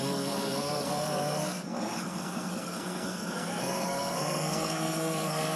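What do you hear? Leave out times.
Chainsaw running at high revs, cutting into a eucalyptus trunk.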